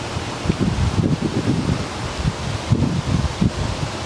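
Wind buffeting the microphone, an uneven low rumble that comes and goes in gusts.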